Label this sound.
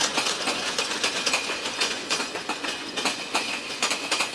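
train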